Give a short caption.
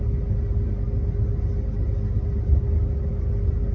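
Combine harvester running steadily, heard from inside its cab, while the unloading auger empties grain into a field bin: a steady low rumble with a constant hum.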